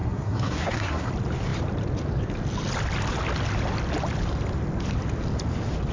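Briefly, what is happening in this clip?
Small waves washing in over wet mud and gravel at the water's edge, with a few louder splashy washes, over a steady rumble of wind on the microphone.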